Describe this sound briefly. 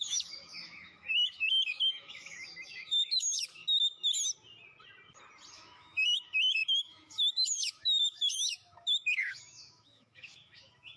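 Oriental magpie-robin singing.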